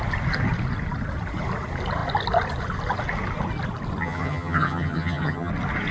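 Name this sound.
river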